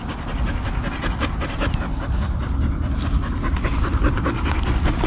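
Young dog panting steadily, with one sharp click about two seconds in.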